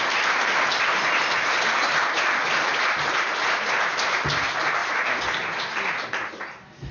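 Audience applauding to welcome a speaker. The clapping is dense and steady, then dies away about six and a half seconds in, with a couple of low thumps late in the applause.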